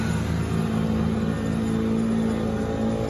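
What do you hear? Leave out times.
Kubota LX3310 compact tractor's three-cylinder diesel running under load, driving its front-mounted snowblower as it throws snow.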